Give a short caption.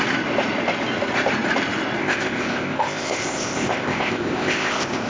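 Diesel locomotive approaching and passing close.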